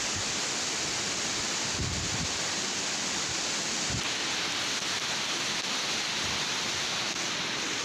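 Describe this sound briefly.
Rushing stream water running over rocks in small rapids, a steady hiss with a few low thumps.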